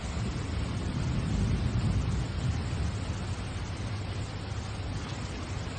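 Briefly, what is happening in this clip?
A steady, even hiss like falling rain.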